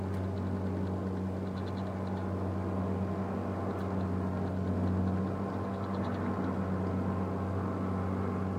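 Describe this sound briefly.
A steady low mechanical drone, holding an even pitch and level throughout.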